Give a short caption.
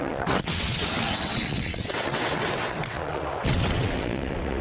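Rocket launches and artillery fire: a long, loud rushing noise of rocket motors.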